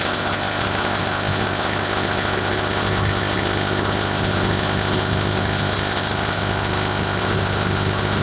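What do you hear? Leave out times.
Mercedes OM642 3.0-litre V6 turbodiesel idling steadily while hot, heard up close at the engine during a crankcase blow-by oil-cap test.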